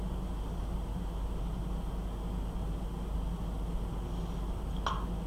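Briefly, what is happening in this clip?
Steady low background hum.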